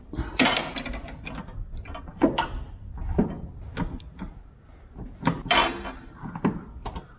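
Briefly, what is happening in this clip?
Hand wrench clicking and knocking against the metal fittings of an A/C receiver-drier as a plug is worked loose, in irregular short clinks with gaps between.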